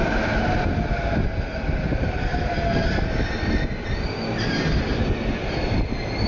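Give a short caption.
JR East E233-1000 series Keihin-Tohoku Line electric train running past as it pulls into a station, with high wheel squeals and clicks from rail joints.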